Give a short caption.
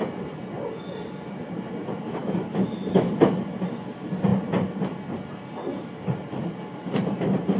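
Super Hitachi limited express electric train heard from inside the carriage: a steady rumble with irregular clicks and knocks as the wheels run over rail joints and points, a few knocks louder than the rest.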